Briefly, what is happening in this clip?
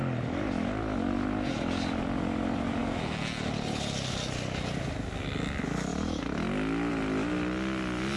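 Motocross dirt bikes racing, their engines revving up and falling back over and over as they accelerate, shift and ease off, with more than one bike heard at once.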